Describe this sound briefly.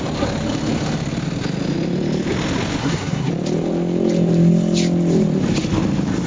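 Steady road traffic noise: large diesel bus and truck engines running close by, with faint voices in the background.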